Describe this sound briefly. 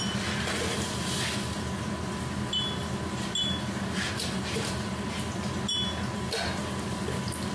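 Kitchen utensils and dishes clinking and knocking now and then, several sharp clicks with a brief ringing.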